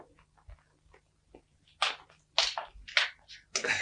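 A few faint soft knocks, then from about halfway a few short, breathy bursts of stifled snickering from men.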